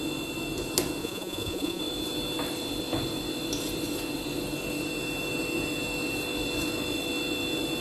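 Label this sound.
room hum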